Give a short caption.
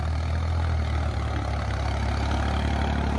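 Escort 355 tractor's three-cylinder, 47 hp diesel engine running steadily under heavy load as it pulls a 16-disc harrow in high gear, working hard enough to blow black exhaust smoke.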